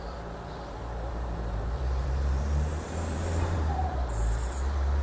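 A car driving past, a loud low engine rumble that shifts in pitch about two and a half seconds in.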